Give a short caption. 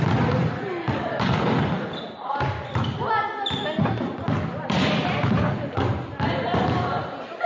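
Volleyballs being struck and bouncing on the gym floor over and over at an irregular pace during group drills, mixed with the players' indistinct voices and calls, all echoing in a large sports hall.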